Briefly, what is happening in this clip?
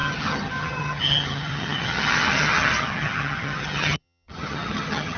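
Steady road and engine noise heard inside a car cabin while driving on a highway.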